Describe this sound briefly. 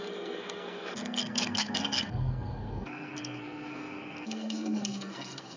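Steel spanners and a ratchet clinking and clicking against a Renault 21 engine's timing-belt tensioner and crankshaft pulley bolt during a timing-belt change.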